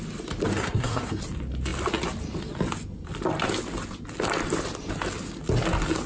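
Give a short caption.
Hands kneading and squeezing a large mass of foamy slime mixed with shaving foam, with continual irregular wet squelching and crackling and frequent soft low thumps as the slime is pressed and folded.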